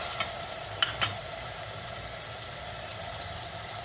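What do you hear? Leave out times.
Chopped meat and onions sizzling as they brown in a stainless steel pot.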